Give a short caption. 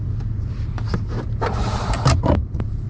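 Steady low hum inside a 2020 Honda Pilot's cabin, broken about a dozen times by short sharp clicks and knocks as interior controls and the overhead light are handled.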